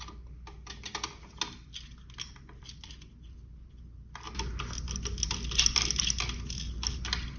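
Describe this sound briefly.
Small irregular clicks and ticks of needle-nose pliers and bare copper ground wire against a plastic outlet receptacle as the wire loop is worked around the ground screw.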